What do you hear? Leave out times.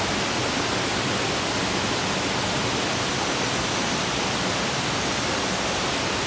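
Mountain stream rushing and cascading over granite boulders.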